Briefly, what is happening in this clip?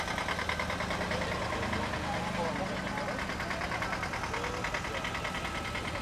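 Vintage farm tractor engines running as old tractors and towed farm machinery pass.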